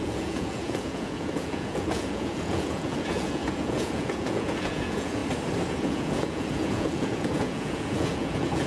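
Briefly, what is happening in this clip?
Lima Shay geared steam locomotive hauling log cars, with a steady rumble and clatter of the train rolling on the rails.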